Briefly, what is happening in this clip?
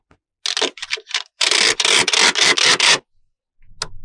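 Small magnetic balls clicking sharply as slabs of them are snapped together and set down, with a couple of longer stretches of dense rattling as the balls rub and shift against each other.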